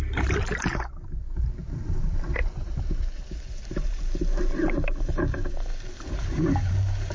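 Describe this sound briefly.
Underwater sound picked up by a camera: a continuous low rumble of water moving around the housing, broken by scattered sharp clicks and short crackles.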